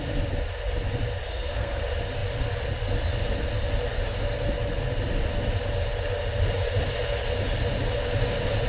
disused pier on Portland - contact mics on winch
8 June 2013, ~11:00